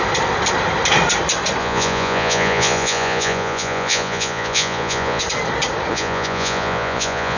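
BNSF and Norfolk Southern diesel locomotives rolling slowly past, engines running and wheels on the rails, with frequent sharp clicks throughout.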